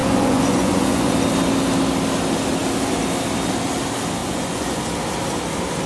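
John Deere 9580i WTS combine harvester running at work, threshing as it passes close by and moves away. A steady dense machinery noise with a low hum slowly gets quieter as it goes.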